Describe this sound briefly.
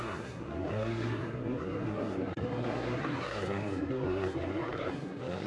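Off-road rock buggy's engine revving hard under load as it climbs a steep rocky hill, its pitch rising and falling over and over as the throttle is worked.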